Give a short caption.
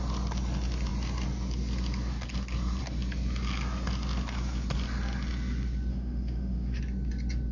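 OO gauge model train running along the track, a small tank locomotive with a Dapol-built Iron Mink van: a steady motor hum under a rushing, scraping noise of wheels on rail.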